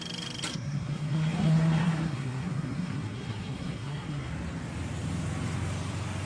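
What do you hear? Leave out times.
City traffic sound of a car driving along a street, played back over loudspeakers in a hall.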